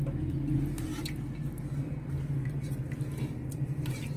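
A spoon stirring pressure-cooked beef in its broth in a metal pressure cooker pot: liquid squishing, with a few light clicks of the spoon against the pot over a steady low hum.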